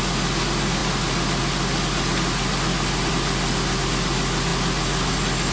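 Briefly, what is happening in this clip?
International Harvester 1486 tractor's diesel engine running steadily under load while the grain cart's auger unloads corn into a semi trailer, with a steady hiss over the engine.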